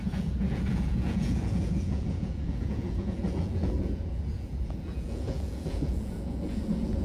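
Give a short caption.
Passenger train running, heard from inside the carriage: a steady low rumble of the wheels on the rails.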